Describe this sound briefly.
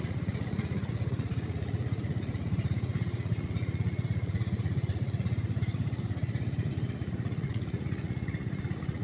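A small engine running steadily, with an even low hum.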